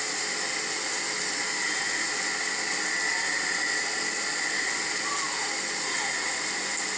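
Steady background hiss with a faint high whine, unchanging throughout.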